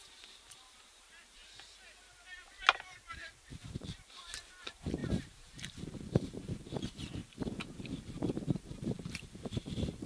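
Distant voices of players talking on an open field, with one sharp click about two and a half seconds in. The voices grow busier in the second half.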